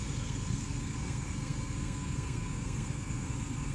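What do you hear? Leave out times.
An engine idling steadily with a low, even hum.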